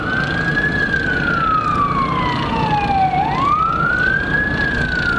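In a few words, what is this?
siren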